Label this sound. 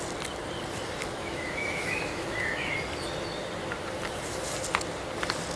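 outdoor ambience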